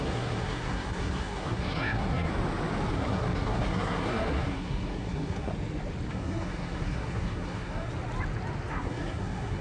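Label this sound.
surf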